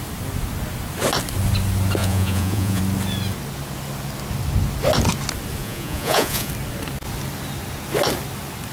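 Four golf shots with an iron, each club swing a short, sharp swish-and-strike, spread a second or more apart. A low hum runs for about two seconds near the start.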